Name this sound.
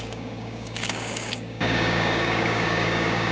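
air compressor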